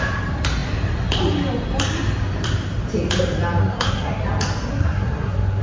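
Low voices with a run of sharp taps, roughly one every half second to second, each ringing briefly, over a steady low hum.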